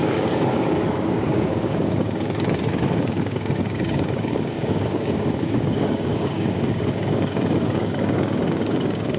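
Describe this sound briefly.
Helicopter hovering, its rotor and engine making a loud, steady noise.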